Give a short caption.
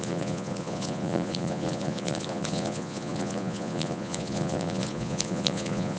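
Wood fire of burning logs in a fireplace, crackling faintly: frequent small sharp pops at irregular intervals over a low, steady rush of flame.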